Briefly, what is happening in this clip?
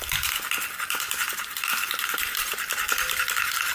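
Steel spoon stirring a thick cream mixture in a small glass bowl: a fast, uneven run of light clicks and scrapes of metal against glass.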